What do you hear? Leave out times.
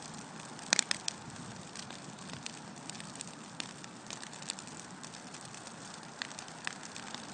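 A pile of dry brush and branches burning: a steady crackle with sharp pops.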